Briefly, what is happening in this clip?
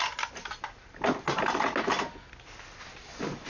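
Irregular clatter and knocks of film lighting gear being handled in a hard equipment case: a small Fresnel light set down and metal fixtures, connectors and cables shifted about.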